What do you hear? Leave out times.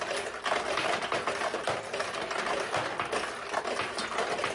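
1973 Nishijin Model B pachinko machine in play: steel balls launched one after another and clattering down through the pins, a quick run of metallic clicks and rattles.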